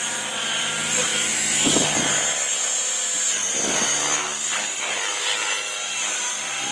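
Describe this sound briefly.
Electric Gaui X3 RC helicopter flying 3D aerobatics. Its motor and rotor blades give a steady high whine, and the pitch swoops up and down as the blades load and unload through the manoeuvres.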